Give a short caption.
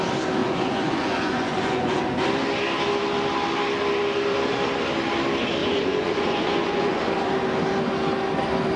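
Union Pacific 844, a 4-8-4 steam locomotive, passing at speed and blowing its steam whistle.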